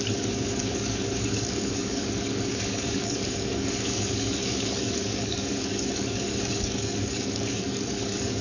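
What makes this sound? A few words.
deep frying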